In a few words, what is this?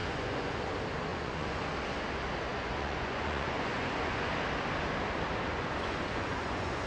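freight train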